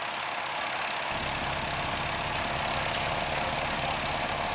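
Gas engine of a front-mounted Berco snow blower running steadily under load, together with the John Deere Gator's engine, as the blower churns through wet, heavy snow.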